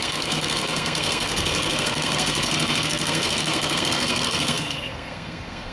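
Motor-driven Arihant tailoring sewing machine stitching cloth at speed with a rapid, even clatter. It stops about five seconds in.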